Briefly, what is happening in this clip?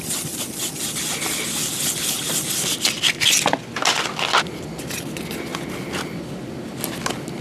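Small metal tensioner roller from a Tippmann Boss stitcher rubbed back and forth by hand on fine wet sandpaper, polishing it smooth.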